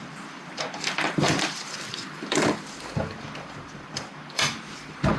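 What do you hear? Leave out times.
Handling noise from a bench power supply: rustling and a string of irregular knocks and clicks as gloved hands grip the case and work the knobs and test leads at the output terminals.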